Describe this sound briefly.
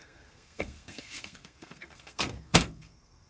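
A road vehicle passing by.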